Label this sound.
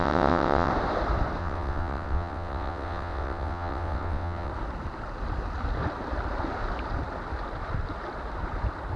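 wind and surf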